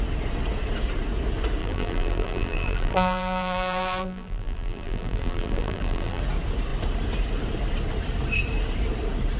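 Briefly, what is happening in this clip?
DL-41 diesel locomotive of a narrow-gauge forest railway running steadily along the line.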